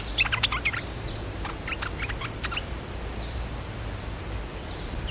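Small songbirds calling in quick bursts of short, falling chirps, thickest in the first half, over a steady high hum.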